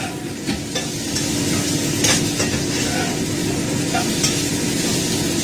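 Food frying in a wok, sizzling steadily as it is stirred, with a few sharp clicks of the utensil striking the pan and a steady low hum underneath.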